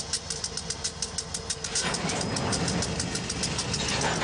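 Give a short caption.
CSX EMD SD70M diesel locomotives running at low power, their two-stroke 16-cylinder EMD 710 engines giving a steady, rapid rhythmic beat.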